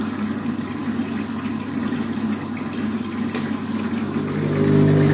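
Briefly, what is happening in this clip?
Candy front-loading washing machine filling with water for a rinse while its drum motor tumbles the load.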